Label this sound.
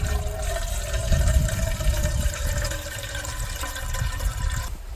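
pouring water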